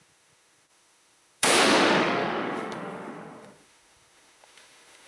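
A single rifle shot about a second in, very loud and sudden, its report echoing through the woods and fading out over about two seconds.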